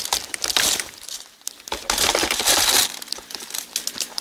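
Leaves and twigs rustling and cracking close to the microphone as a body-worn camera pushes through dense brush. It comes in crackly bursts with scattered sharp snaps, heaviest at the start and again two to three seconds in, then dies away.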